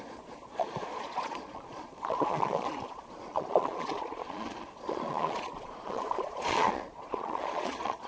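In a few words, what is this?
footsteps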